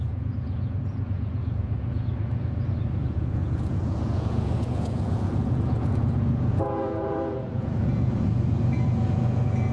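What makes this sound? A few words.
train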